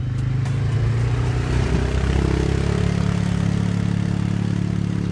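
ATV engine running steadily at trail speed, with a brief shift in pitch about two seconds in.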